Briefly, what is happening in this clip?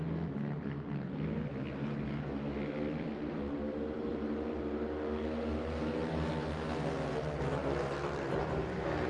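Engines of three racing quads (sport ATVs) revving hard together, their pitch rising and falling over and over as they accelerate down the straights and ease off into the bends.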